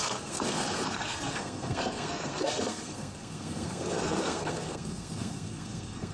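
Bedclothes rustling as they are pulled up and shifted, in several soft bursts.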